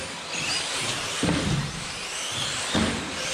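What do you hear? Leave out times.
1/10-scale 2WD electric off-road RC buggies racing: their motors whine up and down in pitch with the throttle.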